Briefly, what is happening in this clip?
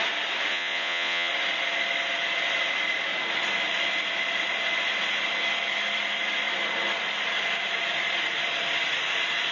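Davenport multi-spindle automatic screw machine running steadily: a dense, even mechanical clatter with a steady high whine.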